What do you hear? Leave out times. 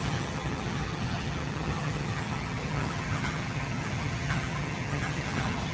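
Freight train of covered hopper wagons rolling past behind an electric locomotive: a steady heavy rumble of wheels on rail with scattered clicks.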